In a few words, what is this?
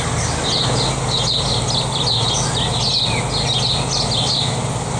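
bird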